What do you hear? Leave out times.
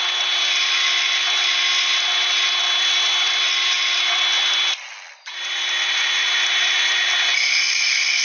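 Drill press running with its bit boring into plywood.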